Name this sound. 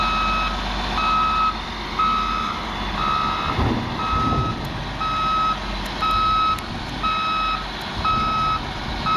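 reversing alarm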